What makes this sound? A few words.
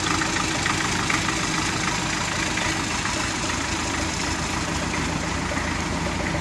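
tractor engine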